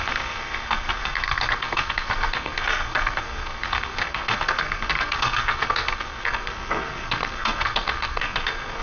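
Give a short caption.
Computer keyboard typing: irregular runs of quick keystrokes with brief pauses between words.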